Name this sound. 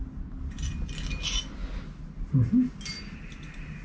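hex key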